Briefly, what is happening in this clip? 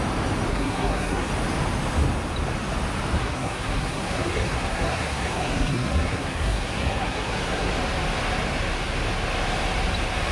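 Hong Kong double-decker tram running along its rails, heard from the upper deck.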